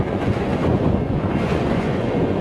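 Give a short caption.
Freight train of empty centerbeam flatcars rolling past close by: a steady rumble of wheels on rail with repeated clicks as the wheels cross rail joints.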